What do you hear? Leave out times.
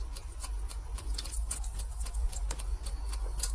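Clockwork kitchen timer, salvaged from an old cooking appliance, ticking rapidly and evenly as it runs down. It is the timer that switches off the soldering iron so it is not left on.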